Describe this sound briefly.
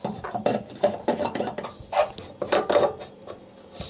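Contigo 740 ml stainless-steel thermos and its cap being handled: a string of short metal clicks and knocks with some rubbing.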